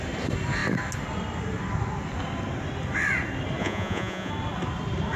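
A crow cawing three times, a short call about every two seconds.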